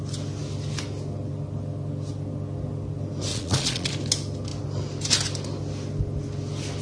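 A piping bag of soft petit four dough being squeezed out onto a parchment-lined baking tray: a handful of soft, brief squishes and paper rustles over a steady low hum.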